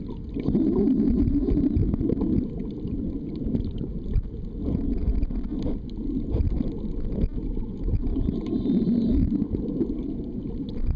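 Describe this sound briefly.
Muffled underwater noise picked up by a submerged camera: a low, uneven rumble of water moving around the housing, with scattered faint clicks.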